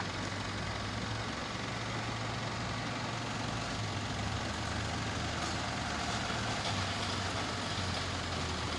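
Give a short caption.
Heavy diesel engines of a tracked excavator and a wheel loader working a sand pile, running steadily, the engine note shifting up and down with the load.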